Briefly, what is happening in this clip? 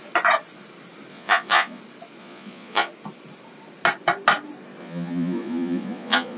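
Spatula clacking and scraping against a frying pan as cauliflower and pork are stirred and turned: about a dozen sharp, irregular knocks.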